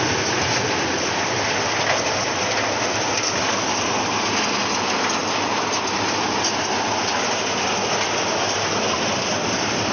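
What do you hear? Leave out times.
Super Manku maize thresher running steadily and loud while it shells maize, a dense, even clatter with many fine ticks over a constant machine noise.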